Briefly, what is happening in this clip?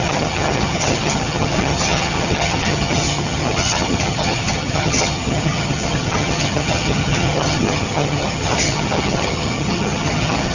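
Passenger train running along the track: a steady rumble of the carriage with wheels clattering over rail joints, full of irregular sharp clicks and knocks.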